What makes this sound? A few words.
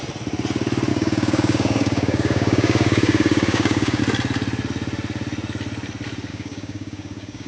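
engine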